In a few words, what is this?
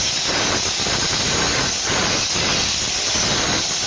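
circular saw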